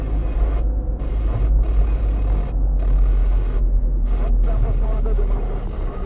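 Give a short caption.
Engine and road noise inside a slowly moving car: a steady low rumble that swells several times.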